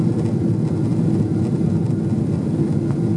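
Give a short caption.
Steady cabin noise of a jet airliner in flight: an even low rumble of the jet engines and airflow, with a faint steady hum and no change in pitch or level.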